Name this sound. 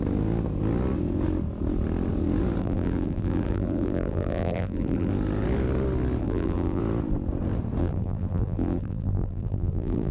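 motorcycle engine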